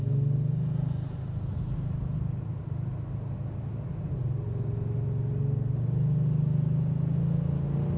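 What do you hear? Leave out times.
Kia Stinger GT2's 3.3-litre twin-turbo V6, breathing through Injen short ram air intakes, accelerating as heard from inside the cabin.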